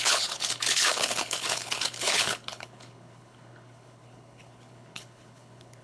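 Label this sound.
foil wrapper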